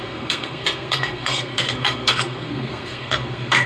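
Metal spoon and ladle clicking and tapping against a metal wok in a quick, irregular string as black beans are spooned in and stirred, over a faint steady hum.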